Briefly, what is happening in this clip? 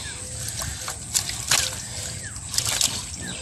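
Hands and a round bowl digging and scooping in shallow mud and water: scattered wet squelches and splashes.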